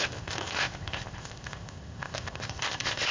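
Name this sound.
foil wrapper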